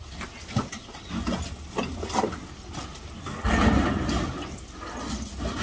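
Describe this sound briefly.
Cattle being worked through a corral and livestock scale.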